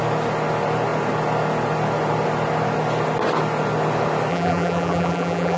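A steady machine hum runs throughout. About three seconds in, a plastic bowl knocks once sharply against the countertop as it is handled, with a lighter knock just after.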